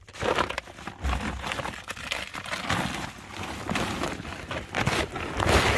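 A heavy sack of horse manure being tipped and shaken out into a compost heap: the sack rustling and the manure tumbling out, with dull thumps about a second in and near the end.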